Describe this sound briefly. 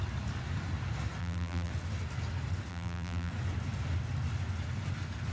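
Freight train of silo tank wagons rolling slowly past, a steady low rumble with no distinct wheel clicks.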